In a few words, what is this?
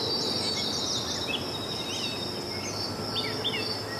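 cricket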